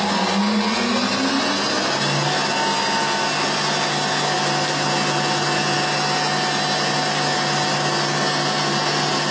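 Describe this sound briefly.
Stand mixer switched back on.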